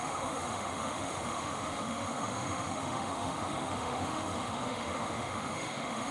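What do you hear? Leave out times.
Steady hiss and whine of an ATR 72-600 turboprop engine idling on the ground, even in level throughout.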